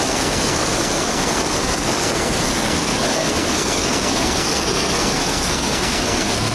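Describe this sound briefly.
Heavy rain pouring steadily onto a paved street, an even hiss with no let-up.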